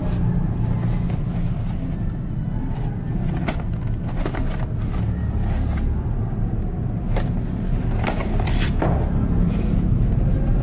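Cardboard boxes being handled and turned over, with soft rubbing and light taps, then two sharp clicks close together near the end as boxes are set down on a table, over a steady low hum.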